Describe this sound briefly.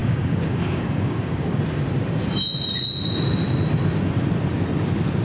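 Union Pacific freight train of covered hopper cars rolling past with a steady rumble of steel wheels on rail.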